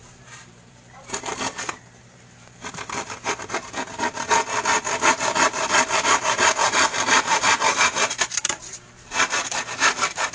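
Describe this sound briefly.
Handsaw cutting through plywood in quick back-and-forth strokes.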